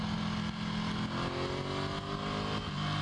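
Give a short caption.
Motorcycle engine running under way, with wind rush.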